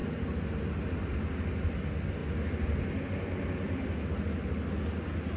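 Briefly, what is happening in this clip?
A large engine running steadily, a continuous low hum at an even pitch.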